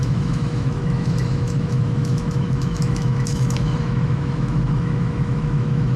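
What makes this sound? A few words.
hum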